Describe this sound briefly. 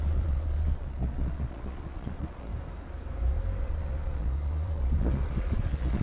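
Wind buffeting the microphone.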